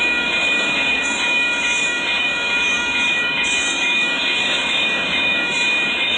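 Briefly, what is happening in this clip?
Double-stack intermodal freight cars rolling past.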